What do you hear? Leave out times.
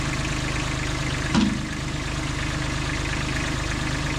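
An engine running steadily at an even speed.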